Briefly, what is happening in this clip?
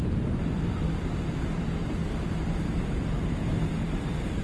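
Large car ferry under way: a steady low drone from the ship's engines and machinery, with a constant low hum and a rushing noise that does not change.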